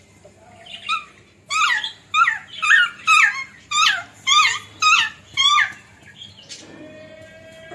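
Puppy yelping during rough play: about eight sharp, high yelps at roughly two a second, starting about one and a half seconds in. Near the end a steady tone sets in.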